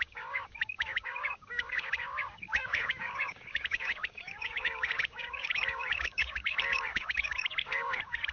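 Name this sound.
quail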